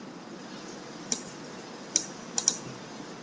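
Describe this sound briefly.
Sharp clicks from a computer mouse and keyboard being worked, about eight spread through, some in quick pairs, over a faint steady hiss.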